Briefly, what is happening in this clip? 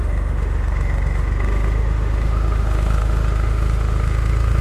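Eicher 380 tractor's diesel engine running steadily under load as it pulls a tined cultivator through ploughed soil.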